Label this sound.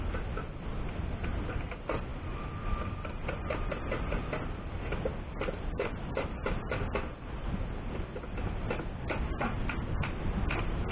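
engine crankcase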